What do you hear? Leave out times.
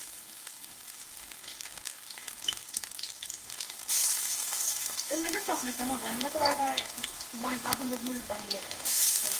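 Batter-coated vegetable slices for aloo and begun bhaja hitting hot oil and sizzling.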